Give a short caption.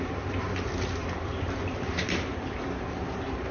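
A cat eating small chunks of wet meat: soft wet chewing sounds and faint clicks.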